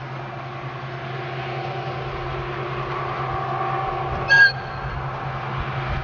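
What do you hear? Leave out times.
Diesel locomotive hauling a passenger train on a metre-gauge line, its engine drone growing steadily louder as it approaches.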